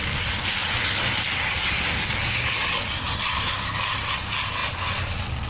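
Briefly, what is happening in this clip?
Clear plastic gloves crinkling and rustling as hands knead and squeeze soft cookie dough in a plastic bowl: an irregular run of crackly rustles and small squishes.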